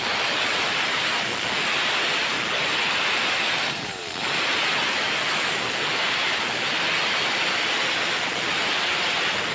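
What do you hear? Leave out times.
Stihl MS 382 two-stroke chainsaw running flat out while ripping lengthwise along a timber beam.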